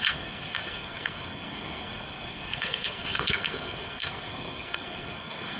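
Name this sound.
toy train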